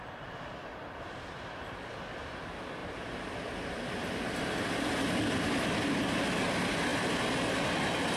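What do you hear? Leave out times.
An ET22 electric locomotive sounds one short horn blast.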